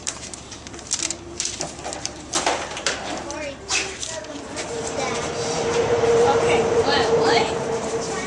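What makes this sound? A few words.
children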